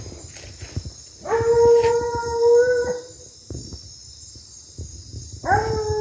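Hunting hound baying: two long, steady howls, the first about a second in and the second near the end, still going at the end. Faint rustling of brush lies underneath.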